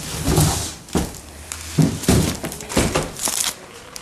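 Clear plastic wrapping crinkling and cardboard flaps scraping as a large plastic-bagged item is wrestled out of its shipping box, in a string of sharp rustles and knocks with low handling thuds.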